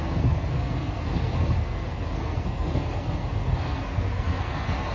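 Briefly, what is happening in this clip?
ONCF passenger train running at speed, heard from inside the carriage: a steady low rumble of wheels on track.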